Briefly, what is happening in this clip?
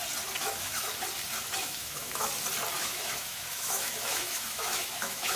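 Chopped onion and garlic sizzling in hot oil in a metal karahi while a spatula stirs and scrapes against the pan in irregular strokes. This is the garlic being sautéed with lightly browned onions.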